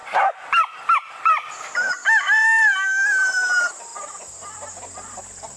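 A rooster crowing once: four short arched notes, then a long drawn-out final note that falls slightly and breaks off about three and a half seconds in. Softer clucking follows.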